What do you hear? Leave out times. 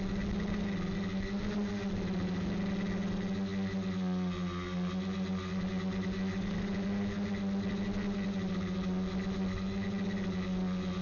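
Multirotor's electric motors and propellers humming steadily in a hover, one strong low tone with overtones.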